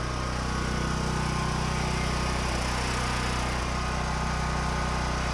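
A small engine running at a steady speed with an even hum, getting a little louder about half a second in.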